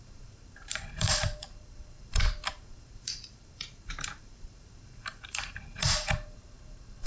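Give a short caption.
Plastic keycaps being pried one at a time off a Redragon Kumara K552 mechanical keyboard with a wire keycap puller.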